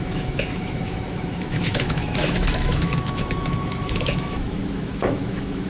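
Typing on a MacBook laptop keyboard: soft, uneven key clicks, with one sharper knock near the end.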